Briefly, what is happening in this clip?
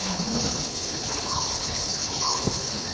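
Insects droning in a steady, high-pitched chorus.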